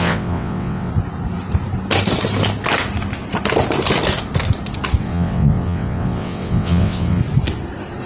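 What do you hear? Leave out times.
Gift-wrapping paper on wrapped presents crinkling and rustling in irregular bursts as the packages are handled and moved.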